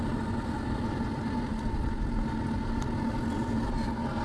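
Large outdoor gas wok burner running steadily under a giant wok of frying chilies, a loud, even rushing with a steady hum. Two sharp knocks cut through it, one at the start and one near the end.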